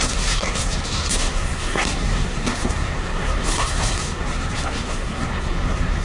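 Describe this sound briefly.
Pages of a thick softcover book being turned by hand: irregular paper rustles and crisp page flicks.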